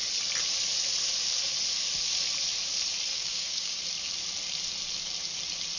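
Ginger-garlic paste sizzling in hot oil in a pot, a steady hiss that eases slightly toward the end.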